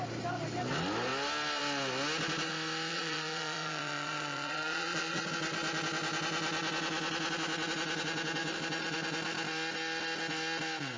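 Portable fire pump's engine revving up to full throttle about half a second in, dipping once, then running high and steady while it pumps water to the hose lines, and dropping away just before the end.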